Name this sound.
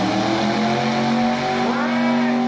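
truck engine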